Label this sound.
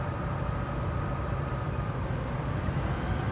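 diesel engine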